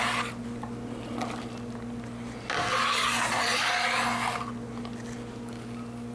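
Steel bench scraper scraping across a wooden cutting board, scooping up diced onion: a short scrape at the start, then a longer scrape and sweep of about two seconds a few seconds later.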